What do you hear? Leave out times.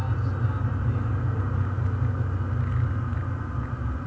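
Car engine and tyre noise heard from inside the cabin while driving at a steady speed.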